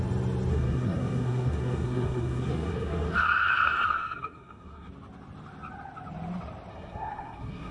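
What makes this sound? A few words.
pickup truck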